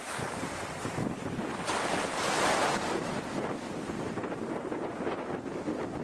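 Wind buffeting the microphone over surf washing onto a sandy beach, with a louder gust about one and a half to two and a half seconds in.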